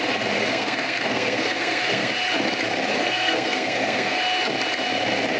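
Electric blender running steadily on a low setting, mixing flan batter of eggs, milk and sugar substitute, kept slow so the batter doesn't foam too much. A steady motor whine runs through the churning.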